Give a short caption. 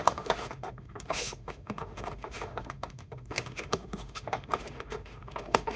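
Hands working small circuit boards and wire connectors into the plastic base of a Dyson Pure Cool Me fan: irregular clicks, taps and scratching of plastic and wiring.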